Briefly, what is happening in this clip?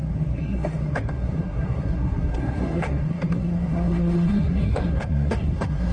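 Lead battery plates and separator sheets being slotted together by hand into a plate stack, making a series of irregular sharp clicks and taps over a steady low rumble.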